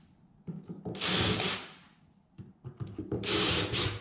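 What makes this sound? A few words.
cordless drill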